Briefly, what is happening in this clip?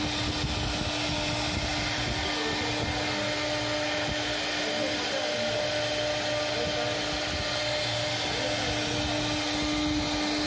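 CNC router spindle running at speed with a steady high whine while its bit carves a wooden blank, the cutting hiss shifting as the tool moves. The whine dips briefly a few times.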